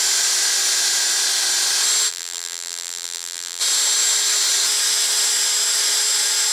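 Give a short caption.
Angle grinder in a bench stand spinning a felt polishing wheel, a steady high-pitched whine, as a small metal part of a jeweler's saw is buffed against the wheel. The pitch dips slightly now and then as the part is pressed on.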